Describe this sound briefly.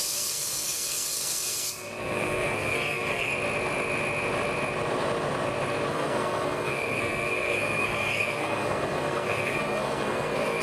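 CNC milling machine running a program, its quarter-inch end mill cutting a white plastic block, with a high whine that comes and goes as the cutter engages.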